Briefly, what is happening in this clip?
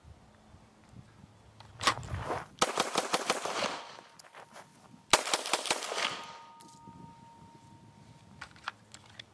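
Semi-automatic pistol fired in rapid strings of shots.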